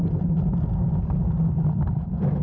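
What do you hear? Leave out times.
Luge cart wheels rolling fast over a concrete track: a loud, steady low rumble with a constant hum.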